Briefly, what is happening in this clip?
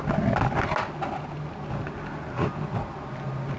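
Close handling noises.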